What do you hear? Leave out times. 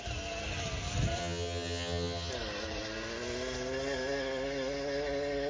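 A vintage moped's small two-stroke engine running hard at high revs.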